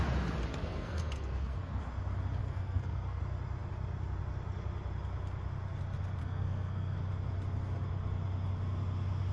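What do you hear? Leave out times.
DAF XF105's Paccar MX 460 hp diesel engine idling steadily, a low even hum heard from inside the cab.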